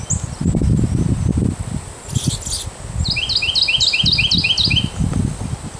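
A songbird sings a quick run of about eight repeated slurred notes in the second half, over uneven low rumbling that is the loudest sound throughout.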